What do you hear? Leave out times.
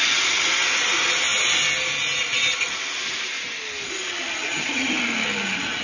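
Angle grinder with a cutting disc running and cutting through a pipe on a refrigerator compressor.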